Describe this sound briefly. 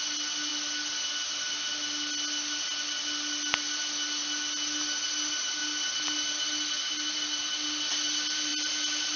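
Cooling fans of an Arista 7150S switch running with a steady whine and hiss while the switch boots after a hard reset.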